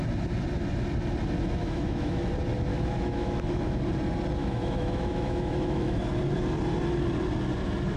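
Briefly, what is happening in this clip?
Lifted mud-bog trucks' engines running through a mud pit.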